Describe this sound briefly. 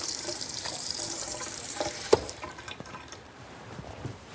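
Bathroom sink tap running steadily while hands splash and wash under it.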